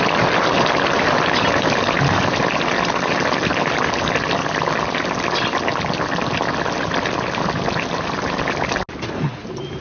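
A watery parwal and chicken keema curry boiling hard in a kadai: a dense, steady crackle of bursting bubbles. It cuts off abruptly near the end.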